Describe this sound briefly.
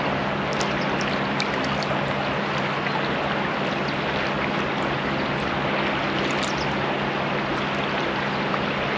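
Shallow river flowing over pebbles close by: a steady rush of water with a light splash or trickle now and then.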